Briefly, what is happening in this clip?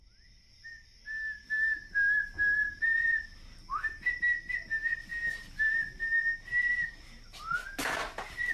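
A person whistling a slow, wandering tune in short phrases, now and then sliding up into a note, over faint low knocks.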